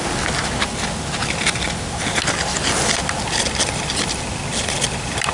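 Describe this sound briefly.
Irregular light clicks and rustles close to the microphone, about a dozen scattered through.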